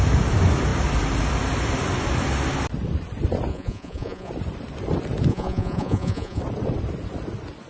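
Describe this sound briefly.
Strong wind buffeting the microphone over surf breaking against a seawall, a steady rushing noise with a heavy low rumble.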